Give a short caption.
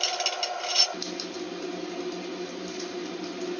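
Steel clamp parts (threaded rod, nuts and flat bars) clinking and clattering as they are handled and fitted together on a steel workbench.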